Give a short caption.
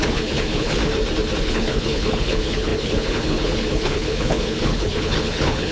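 Steam locomotive running, heard from inside its cab: steady clatter and rumble of the wheels and running gear on the rails, with a hiss of steam.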